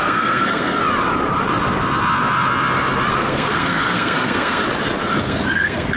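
1989 Chevy 3/4-ton van doing a burnout: the rear tyres squeal in one long wavering screech over the running engine, and the screech stops about five and a half seconds in.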